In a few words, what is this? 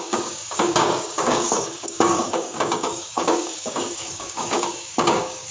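ladle and pan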